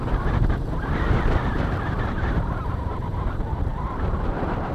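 Steady wind rush and road noise while riding a Honda Astrea Star motorcycle, with the low rumble of its small four-stroke single-cylinder engine running underneath.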